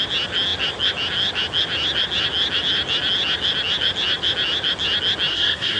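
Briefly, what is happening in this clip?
A steady chorus of many frogs calling at once, their rapid pulsed calls overlapping into an unbroken din.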